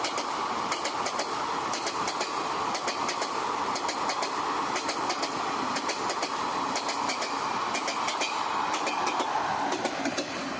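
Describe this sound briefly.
An express train hauled by a WAP4 electric locomotive passing at speed.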